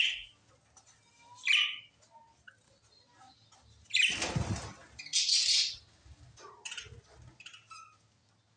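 A flock of budgerigars chirping and calling in short, loud bursts, with smaller calls in between, and wings fluttering as birds fly about the aviary. The calls die away over the last second or two.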